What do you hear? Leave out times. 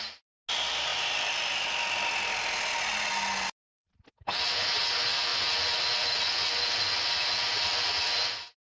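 Bosch mitre saw's motor running with a steady high whine as it cuts wood, in several stretches that break off abruptly into silence. In one shorter, quieter stretch the whine falls in pitch as the blade spins down.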